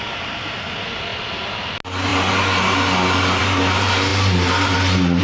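Orbital sander running steadily against a plastic car bumper, feather-edging the plastic-welded repair with 80-grit paper: a steady motor hum with sanding hiss. It starts abruptly about two seconds in, after a quieter hiss.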